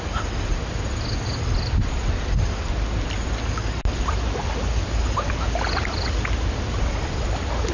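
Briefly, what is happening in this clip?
A duck dabbling in shallow water among reeds, giving faint splashes and small water sounds over a steady low rumble, likely wind on the microphone.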